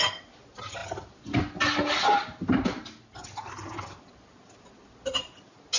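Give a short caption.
Stainless steel canning funnel and pouring pot knocking and clinking against glass mason jars as thick barbecue sauce is poured and scraped in: scattered short knocks and soft scrapes with brief quiet gaps.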